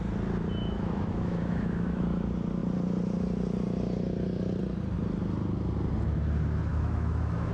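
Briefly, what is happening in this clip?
Steady road traffic on a busy city avenue: car and van engines and tyres passing close by, their low hum swelling and fading as vehicles go past.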